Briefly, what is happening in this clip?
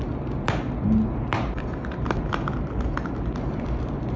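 Plastic piping bag crinkling as it is squeezed to pipe whipped cream.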